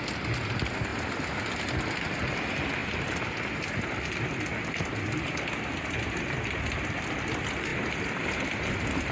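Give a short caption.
Heavy rain falling steadily, with occasional sharp taps of drops striking close by.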